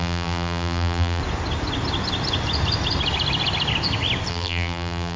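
Wind buffeting the microphone with a steady low rumble, while a small songbird sings one rapid phrase of repeated high notes, starting about one and a half seconds in and ending with a quick downward slur.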